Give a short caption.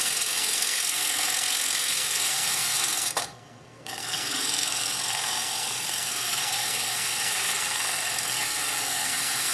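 Turning tool cutting a spinning wooden bowl on a lathe: a loud, steady hiss of shavings peeling off the wood. It breaks off in several brief pauses, where the tool lifts from the cut and only the lathe's faint hum remains.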